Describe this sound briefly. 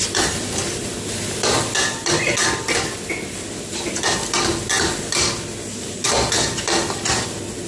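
A metal wok spatula and ladle scraping and clanking against a steel wok in quick irregular strokes, while noodles sizzle and fry underneath.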